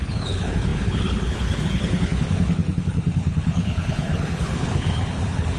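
A motorcycle or scooter engine runs at low speed in slow city traffic, heard from the rider's seat as a steady low rumble that throbs more strongly about two and a half to three and a half seconds in. The noise of surrounding traffic runs underneath it.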